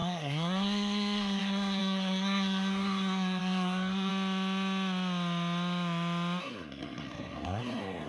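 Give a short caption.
Two-stroke chainsaw running at full throttle as it cuts through a pine trunk, its pitch dipping slightly now and then.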